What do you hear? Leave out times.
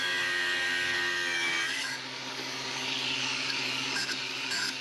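Power grinder working on the worn latch hook of a ride-on mower's deck-height lever to grind its edges sharp again so it catches better.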